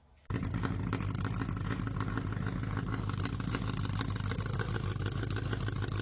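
Old sedan's engine idling steadily, heard from behind at the exhaust tailpipe; it starts suddenly about half a second in.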